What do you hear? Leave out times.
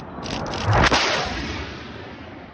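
Jet aircraft making a very low, high-speed pass.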